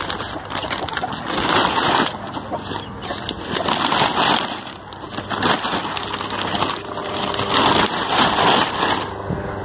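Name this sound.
plastic tarp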